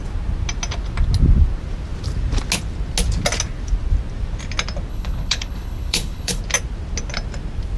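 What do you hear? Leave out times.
Irregular sharp clicks and light metallic clinks of small metal parts being handled.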